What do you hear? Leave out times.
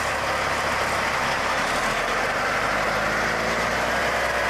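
A Caterpillar 3406E inline-six diesel running as the 1999 Peterbilt 377 tractor drives slowly past.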